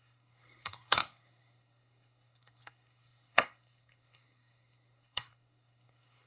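Makeup tools and containers being handled and set down on a tabletop: about five sharp clicks and knocks, the loudest a little after one second and near the middle, over a steady low hum.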